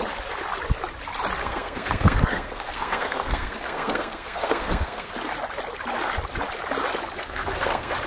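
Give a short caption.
Floodwater splashing and sloshing, pushed through at slow speed, with irregular louder splashes; it starts abruptly just after the opening.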